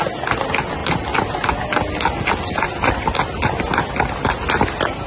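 Hooves of a pony and a horse clip-clopping at a walk on a tarmac path, their steps overlapping in a steady run of sharp clops.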